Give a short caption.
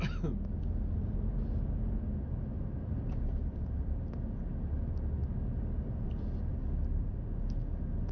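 Lorry's diesel engine running steadily at low revs as the truck pulls away and manoeuvres.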